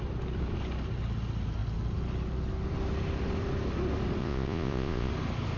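Small motorcycle engine running steadily while riding, with wind noise on the microphone; it cuts off suddenly about five and a half seconds in.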